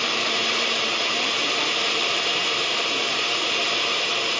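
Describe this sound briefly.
Oster countertop blender's motor running at speed, blending milk, spinach and banana into a shake.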